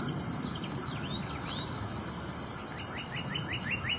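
A songbird singing: runs of quick upward-sweeping chirps, about six a second, loudest in a run near the end, with a few longer curved notes earlier, over a steady faint high hiss.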